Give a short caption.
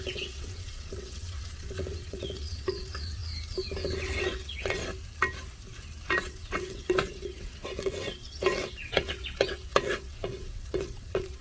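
Wooden spoon stirring in an earthenware clay pot of spiced cooking liquid over a wood fire.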